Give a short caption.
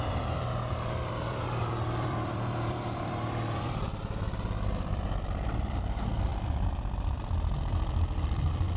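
Ford farm tractor's diesel engine working hard under load as it drags a pulling sled past, its pitch sliding down.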